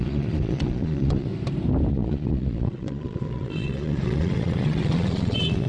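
Metal knocks and clatter from a street popcorn machine's kettle as it is cranked and tipped over to dump the popcorn, over a steady low rumble of roadside traffic with motorcycles. The rumble grows louder in the second half.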